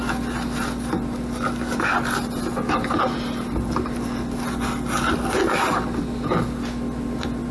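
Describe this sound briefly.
A knife filleting yellow perch on a plastic cutting board: soft, irregular scrapes and taps of the blade against the board, over a steady low hum.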